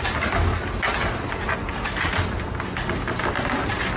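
Scattered light clicks and rustles from a dog shifting and lying down in a wire crate.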